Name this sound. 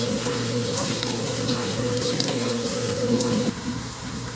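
pouring sauce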